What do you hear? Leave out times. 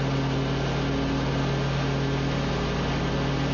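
Stand-on zero-turn lawn mower's engine running steadily while the mower cuts grass, a loud, unbroken hum.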